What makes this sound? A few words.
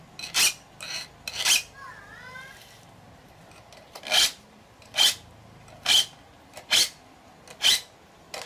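blade sharpening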